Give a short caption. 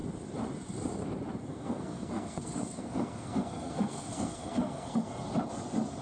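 Southern Railway S15 class 4-6-0 steam locomotive No. 847 working past with a hiss of steam.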